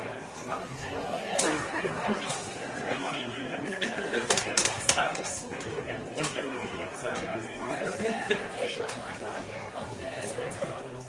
The Joinery, Arran Quay, Dublin, Ireland - The Sunken Hum Broadcast 160 - Crowd Chatter at the Hunters Moon All Dayer- 9 June 2013
Crowd Chatter between acts at the Hunters Moon All Dayer.
County Dublin, Leinster, Republic of Ireland